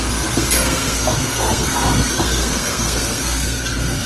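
A French bulldog eating from its bowl of kibble mixed with wet food, with a few soft chewing and smacking sounds in the first half, over a steady hiss.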